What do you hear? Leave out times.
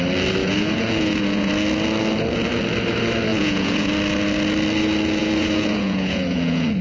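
Jet-drive motor of a jon boat running under way, its engine note dipping and climbing back several times as the throttle is eased and opened again.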